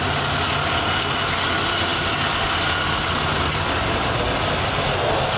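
Pickup truck engine running steadily as it drives off, towing a trailer loaded with logs.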